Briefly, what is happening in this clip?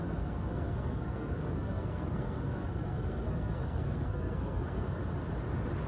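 Steady road and engine noise heard inside a car cruising on a highway, a low rumble of tyres and engine.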